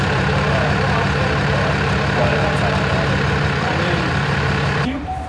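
Heavy vehicle engine idling steadily with a low, even hum, with faint voices under it; it cuts off abruptly about four and a half seconds in.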